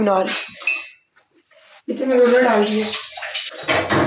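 A voice in two short stretches: one right at the start and a drawn-out one of about a second near the middle, with a second of quiet between them.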